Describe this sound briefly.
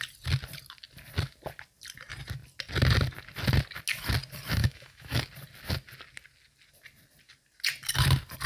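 Close-miked chewing of semi-melted ice.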